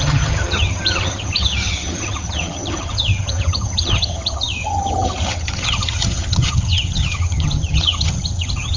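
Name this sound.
birds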